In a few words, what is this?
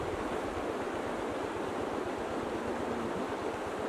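sticks snapping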